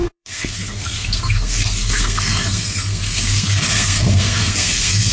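Kitchen tap running into a stainless steel sink while a zucchini is washed under the stream, with one short knock a little over four seconds in.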